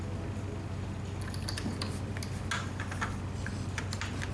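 Light plastic clicks and taps as a large toy Airbus A380 model is handled and turned in the hands, scattered irregularly from about one and a half seconds in.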